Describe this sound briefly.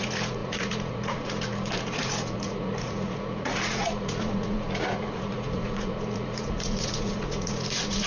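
Plastic shrink-wrap and foil trading-card packs being handled and torn open.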